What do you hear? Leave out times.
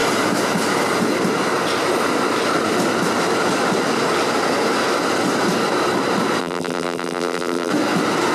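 R46 subway train running through the station without stopping.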